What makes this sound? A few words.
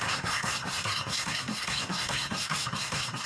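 power hacksaw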